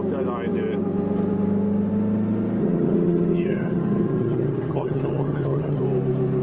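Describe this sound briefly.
Goggomobil's air-cooled two-stroke twin engine heard from inside the small car.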